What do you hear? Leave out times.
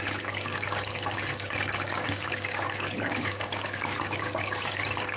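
Steady trickling and bubbling of aquarium water, with a steady hum underneath.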